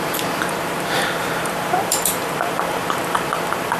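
Computer mouse clicking and scrolling through an installer's option list: a few separate light clicks, then a quick even run of about eight clicks at roughly five a second in the second half.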